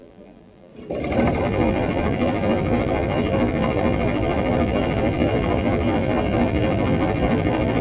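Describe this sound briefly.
Multi-needle commercial embroidery machine stitching at speed, a fast, even chatter.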